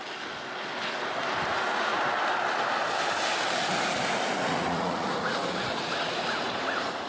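Outdoor rushing noise that swells over the first two seconds, holds, then eases off near the end, with five short, evenly spaced chirps in a row a little past the middle.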